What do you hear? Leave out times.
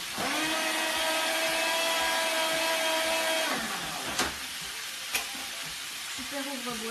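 Electric can opener cutting round a tin can.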